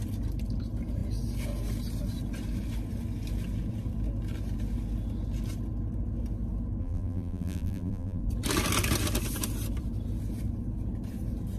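Steady low hum inside a car, with quiet eating sounds and a loud rustle of a paper fast-food wrapper for about a second, some eight and a half seconds in.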